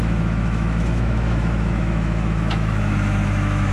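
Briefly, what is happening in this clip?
Backhoe loader's diesel engine running steadily while working earth, with a higher tone that steps up and down in pitch now and then and a few short knocks.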